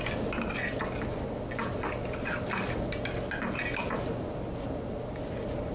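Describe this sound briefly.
Metal pie server clinking and scraping against a glass pie dish while cutting a slice of baked custard pie: a quick run of light clicks and scrapes.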